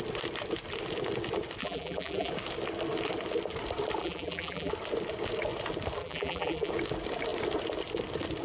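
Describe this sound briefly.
Underwater ambient sound picked up by a snorkeler's camera held beneath the surface: a steady watery noise with many scattered sharp clicks and crackles.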